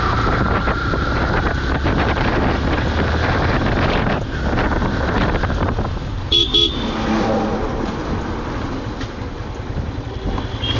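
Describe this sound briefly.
Yamaha motorcycle on the move, its engine and rushing wind noise running steadily.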